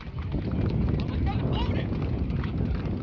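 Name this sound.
crowd chatter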